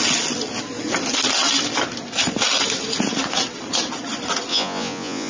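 Crisp, deep-fried momo wrappers crackling and crunching under fingers as they are handled, in a string of short crunchy bursts, the loudest about one and two and a half seconds in.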